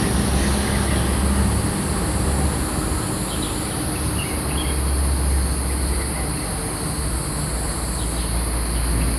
埔里鎮桃米里, Taiwan - In the parking lot
Birds singing, Chicken sounds, Dogs barking
Zoom H2n MS+XY